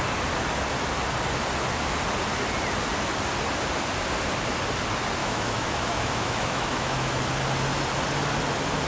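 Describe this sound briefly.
Steady hiss of road traffic from a busy multi-lane road.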